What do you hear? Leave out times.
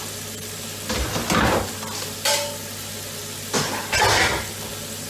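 Pots, pans and dishes clattering and knocking against each other and the sink as they are washed up, in a series of irregular clatters, some ringing briefly, over a steady low hum.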